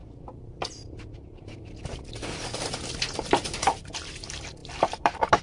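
Crackly rustling of a plastic bottle being handled and set down on dry leaf litter, with a few sharp clicks in the middle and a quick run of sharp clicks near the end.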